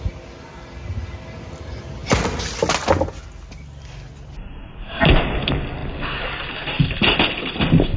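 A war hammer smashing a watermelon: a sharp, wet-sounding smack as the melon bursts about two seconds in, a second loud smack about three seconds later, then several lighter knocks.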